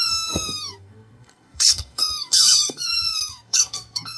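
Pink rubber squeaky dog toy squeaking as a boxer dog chews and squeezes it in its jaws. A long squeak falls in pitch over about a second, and after a short pause comes a quick run of shorter squeaks.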